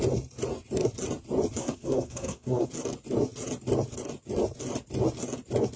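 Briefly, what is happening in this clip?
Plastic Spirograph gear wheel rolling around inside its toothed ring, the teeth clicking while the ballpoint pen tip scratches on the paper.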